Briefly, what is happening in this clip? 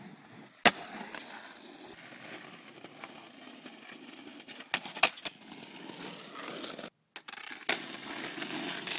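Skateboard wheels rolling on rough asphalt, with several sharp clacks of the board popping and landing.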